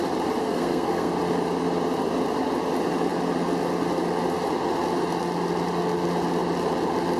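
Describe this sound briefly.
Cabin noise of a small high-wing propeller plane in flight: a steady engine and propeller drone with a low, slightly pulsing hum.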